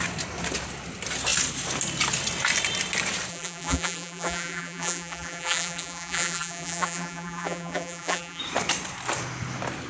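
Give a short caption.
An indistinct, muffled voice in places, under near-constant clicking and rustling from close handling.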